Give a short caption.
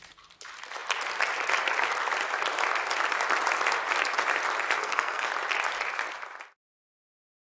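Audience applauding: a few scattered claps.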